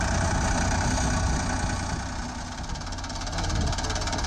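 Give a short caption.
Ford 3600 tractor's three-cylinder engine running steadily while it pulls a seed drill across a field.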